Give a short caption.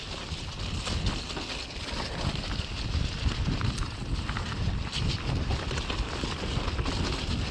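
Wind buffeting an action camera's microphone as a mountain bike rides fast down a muddy trail, with the rumble of tyres over the ground and scattered knocks and rattles from the bike on the rough surface.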